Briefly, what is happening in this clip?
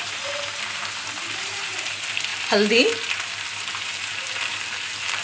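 Amaranth leaves sizzling in hot oil in a frying pan over a medium-to-high flame.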